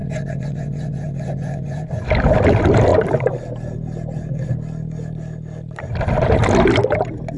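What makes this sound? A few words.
diver bubbles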